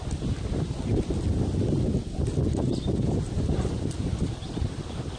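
Tiger lapping water at the edge of a pool: a steady run of soft, irregular wet laps.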